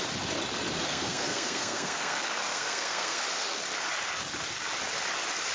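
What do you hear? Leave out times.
Steady rush of wind over a moving camera's microphone, mixed with snow hissing and scraping under the descending riders' edges.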